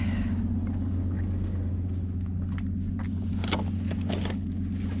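Pickup truck engine idling steadily, with a few short rustles and clicks from a bag being handled in the second half.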